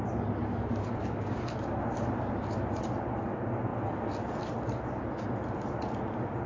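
A steady low hum with a scatter of short, sharp high ticks, small birds pecking at crushed nuts on a concrete ledge.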